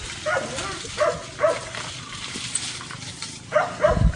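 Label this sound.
dog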